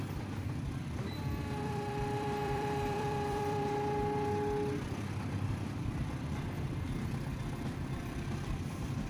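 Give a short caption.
Diesel locomotive sound: a steady engine rumble.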